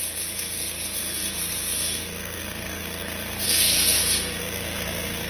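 Richpeace CNC automatic quilting sewing machine running, stitching through a thick padded furniture panel: a steady, rapid mechanical run over a motor hum, with a louder hiss for about a second near the middle.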